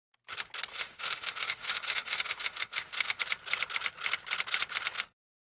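Typewriter key clatter: a rapid, fairly even run of clacks, several a second, starting about half a second in and cutting off suddenly near the end.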